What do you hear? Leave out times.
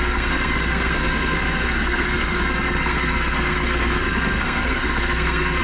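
Miniscribe 3425 20 MB MFM hard drive running: its spindle motor gives a steady, loud whine while the stepper-motor head actuator steps rapidly back and forth across the tracks in a seek test. The drive is hitting bad sectors, and the owner assumes head 0 has crashed on the platter.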